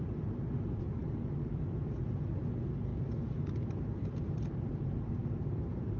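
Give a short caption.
Steady low drone of an Airbus A220-300 cabin in flight: engine and airflow noise, unchanging throughout.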